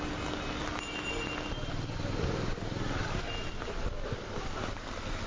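Vehicles moving through floodwater on a street, engines running with water churning around the wheels. A steady hum stops about two seconds in, and a louder, rougher low rumble follows.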